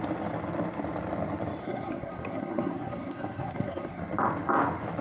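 Creamy malai sauce poured into a hot kadhai around fried mutton tikkis, starting to bubble and simmer with a steady soft hiss. Two short louder sounds come near the end.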